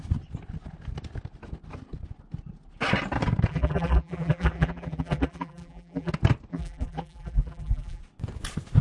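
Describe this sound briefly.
Dishwasher's sheet-metal inspection panel being handled and fitted back into place: scraping and light metallic knocks and clatter.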